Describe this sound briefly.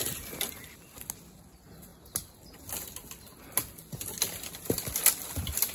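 Irregular scuffing steps and rustling moving over a steep, rough trail, with a few sharp clicks and knocks.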